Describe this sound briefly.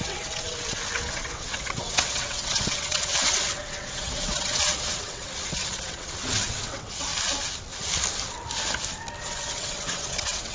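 Dry grass rustling and crackling as it is pressed and shaped by hand into a nest in a plastic crate.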